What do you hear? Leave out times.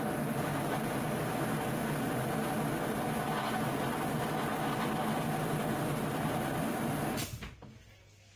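Drain-cleaning water hose sealed into a washing-machine pan drain with a rubber cup, forcing water down the drain pipe.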